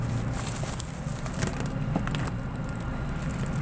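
Steady low hum inside a stopped LRT Line 2 rail car, with scattered clicks and crackles as a train on the next track pulls in alongside.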